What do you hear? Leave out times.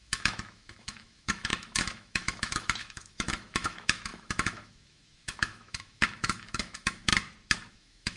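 Woven hand fan being flapped fast over a charcoal brazier of roasting corn cobs, giving a dense, irregular run of sharp crackles and clicks with a few brief lulls.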